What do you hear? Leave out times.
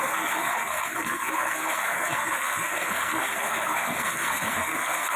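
Small shallow stream running over stones: a steady, even rush of flowing water.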